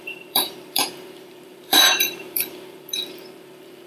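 Metal fork clinking against a ceramic bowl while stirring a wet mushroom and egg stuffing: about five separate clinks, the loudest about two seconds in.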